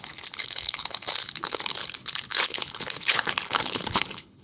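Plastic-foil trading-card pack wrapper crinkling as it is handled and torn open. The crackling stops abruptly near the end.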